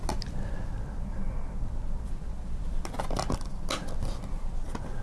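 Sharp plastic clicks from a Blu-ray disc being handled on the centre hub of its plastic case: a few single clicks, a quick cluster about three seconds in, and the sharpest click near the end.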